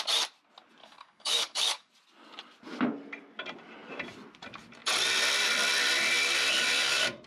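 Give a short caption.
A power tool runs the front brake caliper bolts of an M1009 CUCV Blazer home. First come light clinks of tools and parts and a couple of short bursts.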